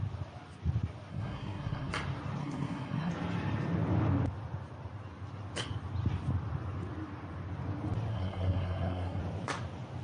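60-degree wedge chipping golf balls off grass: three sharp clicks of the clubface striking the ball, about three and a half seconds apart, over a low steady rumble.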